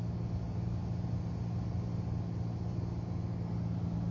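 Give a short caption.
Engine and road noise heard from inside a large vehicle's cab cruising on a highway.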